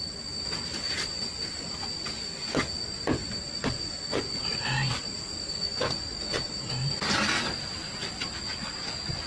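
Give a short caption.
Steady high-pitched insect drone.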